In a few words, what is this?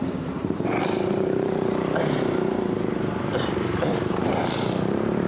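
motorcycle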